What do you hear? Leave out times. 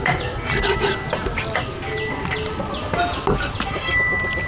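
Cleaver chopping on a round wooden chopping block: an irregular run of sharp knocks. Chickens cluck and a rooster crows among the chops.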